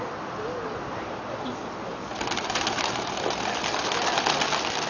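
A flock of white doves taking off together, a dense rapid flapping of many wings that starts suddenly about two seconds in and keeps going.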